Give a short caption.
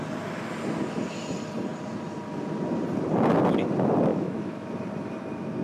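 Golf cart driving uphill on a paved road: a steady running noise with a faint steady whine and wind on the microphone.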